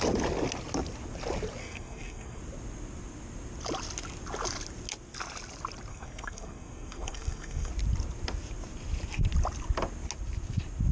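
Handling noises aboard a plastic fishing kayak as a bass is reeled in to the side of the boat: rod-and-reel clicks and light knocks against the hull. There are a few sharp clicks, and heavier low knocks come near the end as the fish comes alongside.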